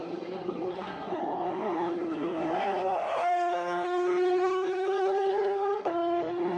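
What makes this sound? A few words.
race car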